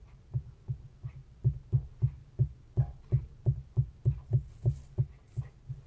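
Fineliner pen tip tapping on paper over a wooden table: a steady run of soft, low taps, about three a second. The taps start about half a second in, are strongest in the middle and fade near the end.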